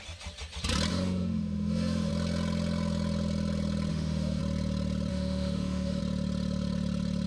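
Honda Civic Type R FK8's turbocharged 2.0-litre four-cylinder starting about a second in, flaring briefly, then idling steadily. The exhaust is open at the catless downpipe, with the front pipe and the rest of the system removed.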